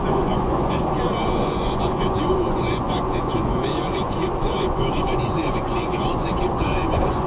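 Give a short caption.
Steady road and engine noise of a car at highway speed, heard from inside the cabin.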